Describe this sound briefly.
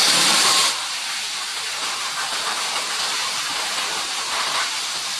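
High-pressure washer lance spraying water onto a car's bodywork and wheel, a loud steady hiss.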